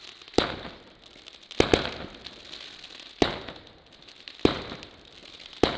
Fanshucuo, Shuilin Township - Fireworks and firecrackers
Fireworks and firecrackers
Shuilin Township, 雲151鄉道, 29 January 2017